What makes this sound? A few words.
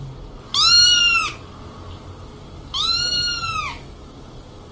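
kitten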